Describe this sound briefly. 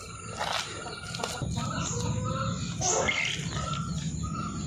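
Ground masala paste being scraped by hand out of a stone mortar, with a few sharp knocks and scrapes.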